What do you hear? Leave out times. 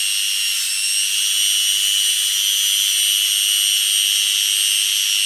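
Handheld rotary tool running at high speed with a small abrasive wheel polishing a steel chisel blade: a steady high-pitched whine.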